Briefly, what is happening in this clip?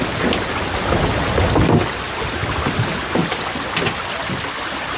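Soft steady wash of river water around a wooden boat, with a few light knocks and clicks.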